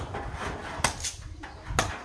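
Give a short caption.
Irregular sharp knocks of hand tools striking wooden poles, a dozen or more blows spaced unevenly, as a timber hut frame is worked on.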